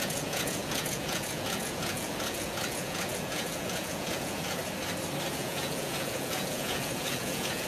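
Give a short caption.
Servo-driven square-bottom paper bag making machine running: a loud, steady mechanical clatter of its rollers and mechanisms, with a fast, even beat of clicks as it cycles.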